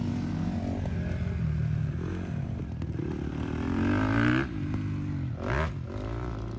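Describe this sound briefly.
Motocross dirt bike engines running on the track, the pitch rising and falling as the riders work the throttle.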